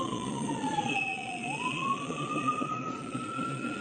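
Freight train cars rolling past with a steady low rumble, under a loud, high wailing tone that slides down in pitch, jumps up about one and a half seconds in, and then climbs slowly again.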